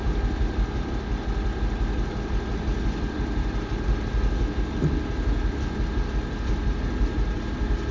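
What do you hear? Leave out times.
Off-road 4x4's engine running steadily.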